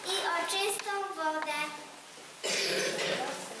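A child's voice reciting rhymed verse in short phrases, then a brief pause. Near the end comes a noisy burst about a second long.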